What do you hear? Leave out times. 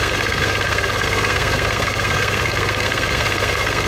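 Steady electrical hum and hiss that never changes: noise laid down in transferring a silent Standard 8 home movie, not sound from the cars on screen.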